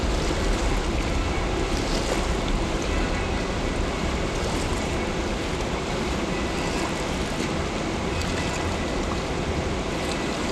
Soundscapes > Nature
Ambisonics Field Recording converted to Binaural. Information about Microphone and Recording Location in the title.